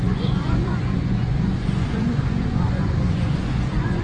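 Seaside ambience: a steady low rumble with faint voices of people talking in the distance.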